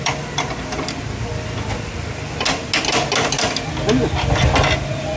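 Sharp metallic clinks and taps of a tool working on metal at the engine mount of a homemade bandsaw mill: two single clinks at the start, then a quick run of about five clinks around the middle and a few more near the end.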